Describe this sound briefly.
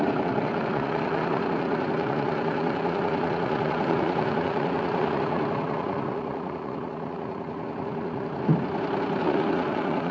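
Yard goat (terminal tractor) engine idling steadily.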